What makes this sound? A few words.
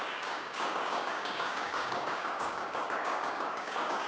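applause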